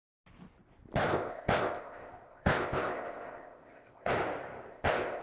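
Rifle fired in a string of single shots, about half a second to a second and a half apart, each shot loud and sharp with a long echo dying away behind it.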